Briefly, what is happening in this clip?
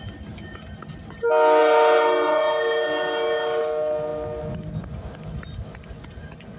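Diesel locomotive air horn, a Grand Elk Railroad EMD GP40-2W's, sounding several notes at once.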